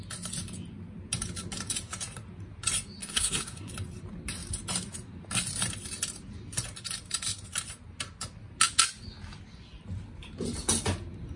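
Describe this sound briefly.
Binchotan charcoal giving a dense, irregular run of sharp clinks and crackles.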